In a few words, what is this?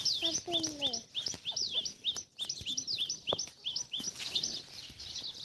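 bird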